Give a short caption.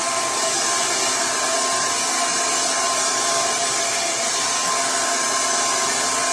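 Red by Kiss double-layer pik blow dryer running steadily on its cold shot: a constant rush of air with a high, even motor whine.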